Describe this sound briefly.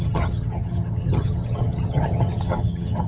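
Dalmatians playing in long grass: faint scuffles and soft dog sounds over a steady low hum.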